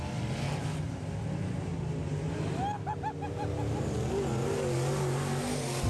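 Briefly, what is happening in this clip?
Dirt-track race car engines running laps, the pitch rising and falling as they accelerate and back off.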